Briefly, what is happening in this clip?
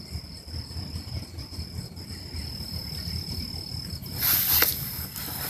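Crickets trilling in one steady, high, continuous tone over a low background rumble.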